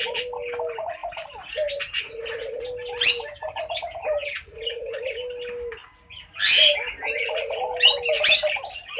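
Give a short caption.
Laughing dove cooing.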